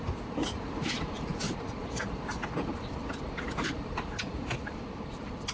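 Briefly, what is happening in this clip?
Scattered sharp clicks and knocks from hands handling parts inside an open Dell OptiPlex 9020 small-form-factor desktop case while fitting DDR3 RAM sticks into their slots.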